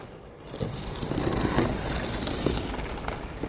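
Figure skate blades gliding and scraping on rink ice: a steady hiss that builds about a second in, with a few faint clicks.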